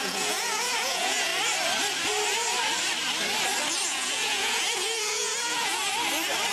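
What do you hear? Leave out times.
Several nitro RC buggy engines revving together, their high-pitched notes overlapping and constantly rising and falling as the buggies accelerate and brake around the track.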